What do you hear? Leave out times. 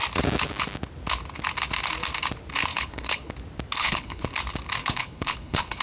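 Rubik's Connected smart cube being speedsolved: quick plastic clicks and clacks of its layers being turned, in rapid irregular runs.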